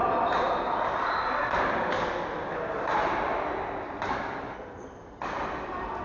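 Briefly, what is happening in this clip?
Badminton rackets striking shuttlecocks, sharp irregular hits from several courts at once, over background chatter of voices in a large hall.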